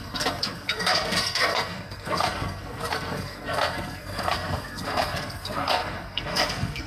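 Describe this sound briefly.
New Holland small square baler baling rice straw, its plunger and pickup clattering in a steady, even rhythm over the towing tractor's running engine.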